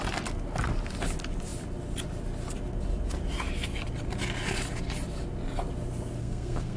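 A hardcover picture book being handled: scattered paper rustles and light clicks, with a sharper knock about half a second in.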